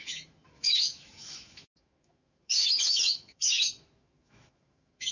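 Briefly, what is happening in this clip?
Lovebirds calling with shrill chirps and squawks.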